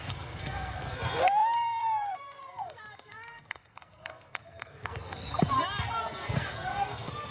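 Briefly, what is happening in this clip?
Sounds of a basketball game in a gym: a ball being dribbled on the hardwood, with sneakers squeaking on the floor in short chirps throughout, mixed with spectators' voices.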